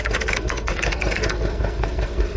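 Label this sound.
typing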